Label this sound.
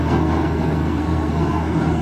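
road traffic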